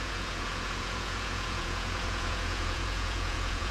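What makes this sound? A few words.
diesel truck engine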